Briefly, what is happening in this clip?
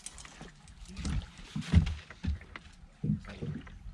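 Irregular knocks and thumps on a wooden boat, with the hull and water moving as the angler shifts his weight while fishing from the bow.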